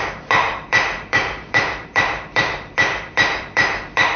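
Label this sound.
hammer on anvil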